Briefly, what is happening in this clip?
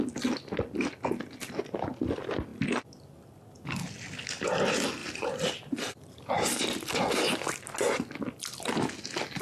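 Close-miked eating.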